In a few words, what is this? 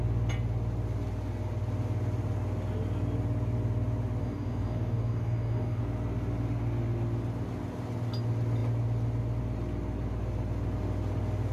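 machine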